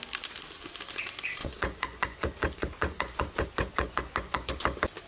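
A cleaver chopping fast on a wooden chopping board, about six even strokes a second, for about three seconds, with a few scattered knocks and crackles of firewood before it.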